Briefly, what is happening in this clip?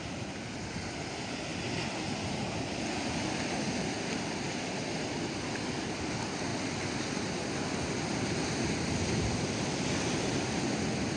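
Sea surf washing and breaking on a rocky shore, a steady rushing wash with a low rumble of wind on the microphone.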